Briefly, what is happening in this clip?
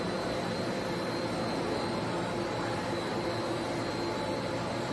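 Soap production line machinery running: an even, loud mechanical drone with a constant low hum.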